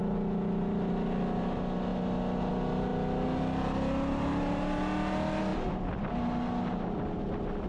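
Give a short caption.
2013 Ford Mustang GT's 5.0-litre V8 heard from inside the cabin.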